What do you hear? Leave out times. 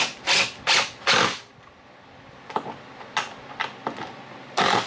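Cordless power driver driving screws into pine boards, in short trigger-pulsed bursts. The bursts come in about five runs of several each, with short pauses between runs.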